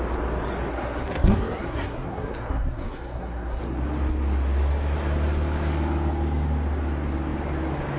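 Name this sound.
car engine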